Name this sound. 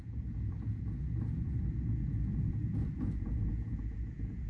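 vehicle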